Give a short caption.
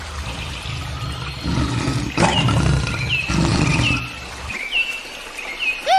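Male lion feeding on raw meat.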